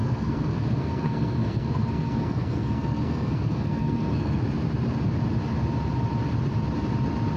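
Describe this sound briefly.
Steady rumble of a Eurobahn regional train running at speed, heard from inside the passenger car, with a faint high whine that comes and goes.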